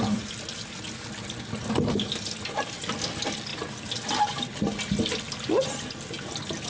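Kitchen tap water running over broccoli florets in a metal steamer pot in a stainless steel sink, with hands stirring the florets under the stream. A few short knocks and clinks stand out, about two seconds in and again around five and six seconds.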